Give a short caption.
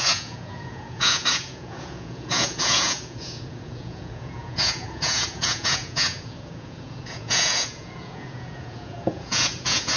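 Aerosol cleaner sprayed through a straw nozzle onto a throttle body to strip off carbon, hissing in many separate bursts.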